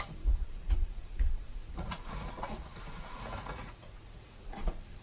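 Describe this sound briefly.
Hand-cranked pasta machine rolling a thin sheet of polymer clay, with irregular clicks and knocks from the crank, rollers and thickness dial and a few low thumps. The sheet is being stepped down through the settings to the machine's thinnest.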